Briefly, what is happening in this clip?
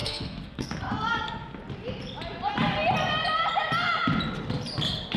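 Basketball being dribbled and bounced on a wooden gym floor during play, with players' voices calling out over it.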